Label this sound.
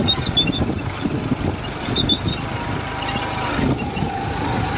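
tractor engine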